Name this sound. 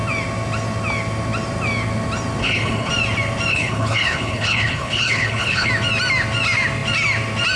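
bird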